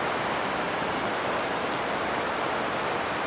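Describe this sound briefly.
The Adige river in flood: a steady rush of fast-flowing, muddy floodwater.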